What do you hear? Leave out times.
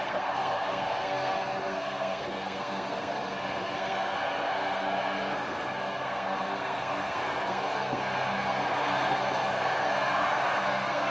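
Four turboprop engines of a RAAF C-130 Hercules running as it taxis along the runway before take-off.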